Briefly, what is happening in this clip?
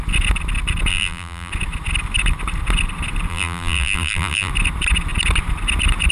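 Bicycle-mounted camera rattling and knocking on its mount as the bike rides over rough grass, with a steady low wind rumble on the microphone and irregular clatter throughout.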